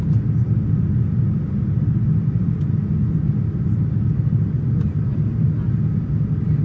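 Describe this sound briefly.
Steady, loud low rumble of an airliner in flight, heard inside the cabin: engine and airflow noise that holds even throughout.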